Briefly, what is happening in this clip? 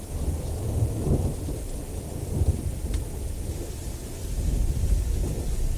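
Thunder rumbling low and continuously, swelling several times, with rain falling during a heavy thunderstorm.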